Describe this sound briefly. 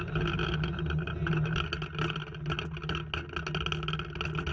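A loud, steady drone holding several fixed pitches, unchanging throughout.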